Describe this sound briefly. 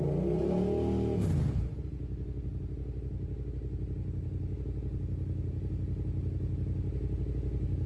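Yamaha FZ-07's parallel-twin engine running.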